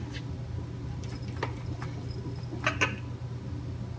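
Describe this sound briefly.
A cat's claws tapping and scratching on window glass as it paws at a frog outside.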